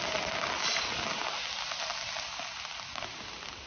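Steady rain pattering, with scattered small clicks and one sharper click about three seconds in.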